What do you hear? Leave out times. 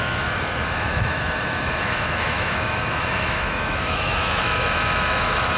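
Electric hair clippers buzzing steadily as they are run over a man's head, shaving off his hair.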